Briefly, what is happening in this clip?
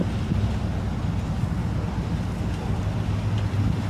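Chevrolet Silverado 3500HD pickup's 6.0-litre gas V8 running steadily at idle, with wind buffeting the microphone.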